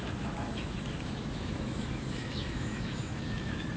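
A group of cats eating cooked rice off a metal tray, with short bird chirps in the background.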